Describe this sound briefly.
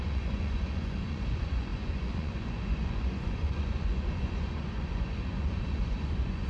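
Long freight train of covered hopper cars rolling past with a steady rumble of wheels on rail.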